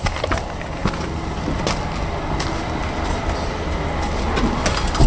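People clambering through the debris of a burned-out house: scattered crunches and clicks of charred wood and rubble underfoot over a low rumble of handheld-camera handling. A heavy thump comes about five seconds in.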